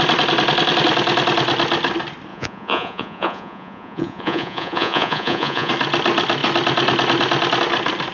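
Domestic sewing machine stitching along a zip: a fast, even run of needle strokes that stops for about two seconds around two seconds in, with a few clicks, then runs again until near the end.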